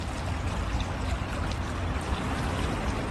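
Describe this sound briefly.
Steady rushing of running water, with a low rumble underneath.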